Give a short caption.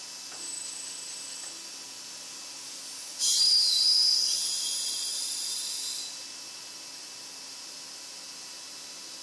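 MTE BF4200 CNC bed mill's universal milling head indexing to a new angle: a steady mechanical whine from the machine's drives.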